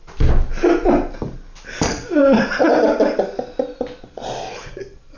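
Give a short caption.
Two men laughing helplessly in short, broken bursts.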